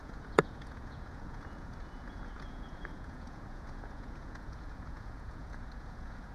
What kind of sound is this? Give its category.
Soundscapes > Nature